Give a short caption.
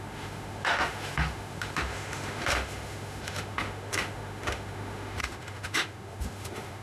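Handling noise from a Blu-ray box set being put back together with gloved hands: a string of irregular clicks, taps and paper rustles from the plastic disc tray, paper inserts and cardboard case.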